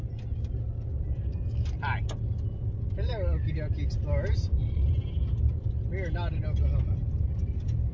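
Steady low road and engine rumble inside a moving car's cabin. A young child's high voice calls out or babbles briefly several times over it.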